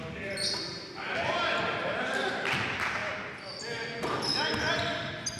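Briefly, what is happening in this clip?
Live basketball play in an echoing gym: the ball bouncing on the hardwood, several sharp thuds, and short high squeaks from sneakers on the floor, under players' voices.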